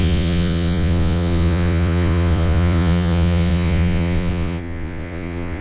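A steady low mechanical hum over an even background hiss, like engine noise heard from a distance. It thins out about four and a half seconds in.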